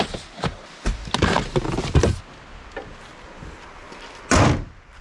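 Clicks and knocks from handling at a 2008 Volvo XC90 after a brake-fluid top-up, then one loud slam as the car is shut, about four and a half seconds in.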